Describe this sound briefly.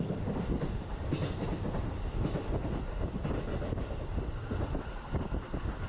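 Utsunomiya Line electric commuter train running at speed, heard from inside the carriage: a steady rumble of wheels on the rails with a continuous run of short clicks and rattles from the track.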